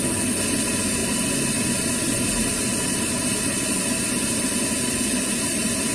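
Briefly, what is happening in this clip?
Steady, even hiss with a faint hum beneath it, from a Saab 9-5 V6 turbo engine's oil-line flush in progress.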